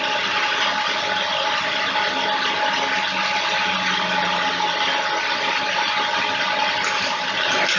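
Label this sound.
angle grinder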